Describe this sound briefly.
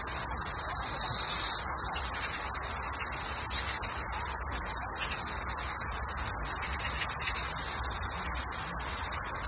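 Insects singing in a steady, unbroken high-pitched chorus.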